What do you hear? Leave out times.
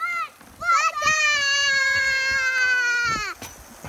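A dog whining in short rising-and-falling cries.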